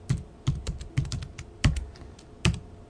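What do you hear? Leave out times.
Typing on a computer keyboard.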